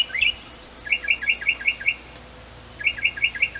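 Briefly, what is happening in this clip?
A small bird chirping in four quick runs of five or six short, high, down-slurred notes, with brief pauses between the runs.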